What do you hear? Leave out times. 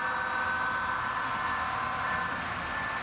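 Model freight train of covered hopper cars rolling past close by: a steady noise of wheels running on the rails.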